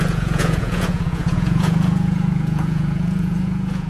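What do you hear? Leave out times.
Motorcycle engine running at low road speed.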